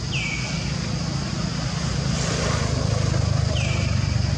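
A vehicle passing on a nearby road, a low rumble that swells to its loudest about three seconds in. Two short high chirps falling in pitch come about three and a half seconds apart, over a steady high hiss.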